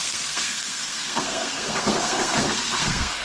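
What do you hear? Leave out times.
Fish fillets sizzling in a frying pan on a portable gas burner.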